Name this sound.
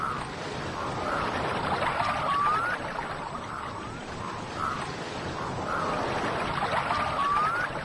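animal calls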